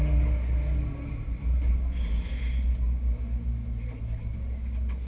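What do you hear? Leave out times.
Low, steady engine rumble inside a stationary Porsche GT3 Cup race car's roll-caged cabin, with muffled voices.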